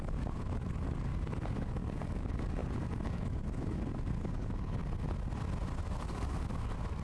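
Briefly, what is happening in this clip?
Car driving at highway speed, a loud steady rumble of wind buffeting the microphone over tyre and road noise.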